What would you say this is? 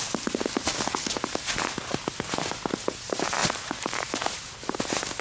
Sound effects > Human sounds and actions
Walking in fresh snow Recorded with Zoom H5 Studio and FEL Clippy microphone
foot, step